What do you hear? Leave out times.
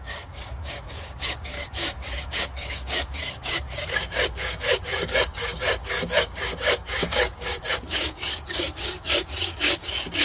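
Bow saw cutting through a fallen log.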